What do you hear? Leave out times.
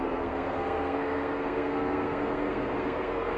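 Jeep Wrangler driving.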